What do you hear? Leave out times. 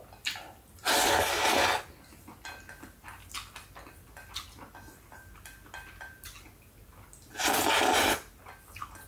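Close-up eating of Chapagetti black-bean noodles.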